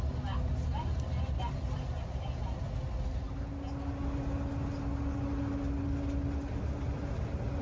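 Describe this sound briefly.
Steady engine drone and road rumble inside a highway coach cruising on an expressway.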